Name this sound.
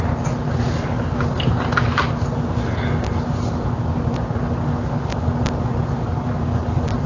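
room hum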